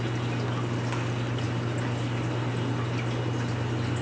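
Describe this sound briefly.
Aquarium water circulating: a steady wash of running water over a constant low pump hum.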